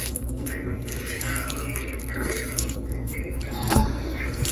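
Hands squeezing and kneading a raw ground-chicken kabab mixture in a plastic bowl: faint wet squishing, with one louder knock about four seconds in.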